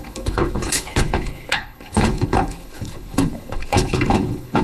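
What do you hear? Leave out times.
Two aluminium-housed LED light bars being handled and set down on a hard surface: a series of knocks, clunks and clinks as they are moved and lined up.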